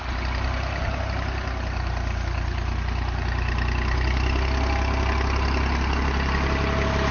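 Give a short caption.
Tractor's diesel engine running as it drives a front-mounted reaper through standing wheat, getting louder as it approaches.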